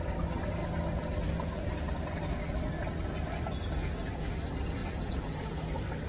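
Road traffic: vehicle engines running with a steady low rumble.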